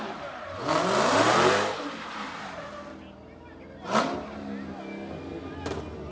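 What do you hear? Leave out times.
Dodge Challenger doing donuts on asphalt.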